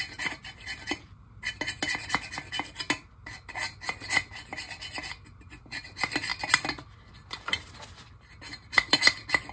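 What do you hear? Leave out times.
Scraping and rubbing at the dust-caked fins of an oil burner's squirrel-cage blower wheel, irregular rasping strokes with the odd light metal clink, as the dirt is cleaned off.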